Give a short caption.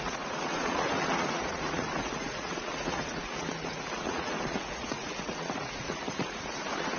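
Heavy monsoon rain falling steadily on rice paddies and vegetation.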